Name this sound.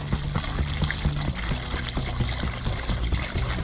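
pouring water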